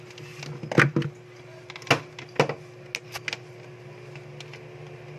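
Scattered clicks and taps of test leads and a clamp meter being handled as a no-frost refrigerator's defrost sensor is hooked up for a resistance reading, over a steady faint hum.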